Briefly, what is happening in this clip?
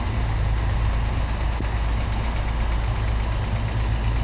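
A steady low motor hum.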